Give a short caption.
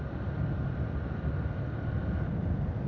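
Wind buffeting the microphone of a moving motorcycle, with the engine and road noise running steadily underneath.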